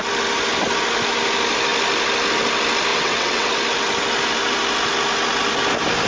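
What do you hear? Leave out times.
Rice combine harvester running, its engine and machinery giving a loud, steady drone at a constant pitch.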